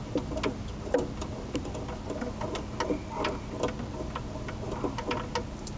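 Small, irregular metallic clicks and taps as a steel brake line's fitting is handled and threaded by hand into the brake hose of a Volkswagen Beetle, with one sharper, louder click about a second in.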